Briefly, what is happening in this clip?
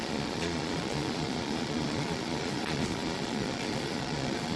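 Heat recovery ventilator (HRV) running, its fans giving a steady hum and rush of air through the flexible ducting.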